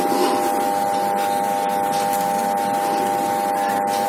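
A steady, faint hum made of several close, unchanging tones, with soft handling of paper pieces on a table beneath it.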